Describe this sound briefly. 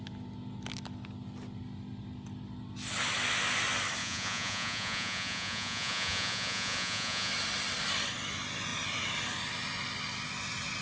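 Smoke jetting out of a pipe in the ground.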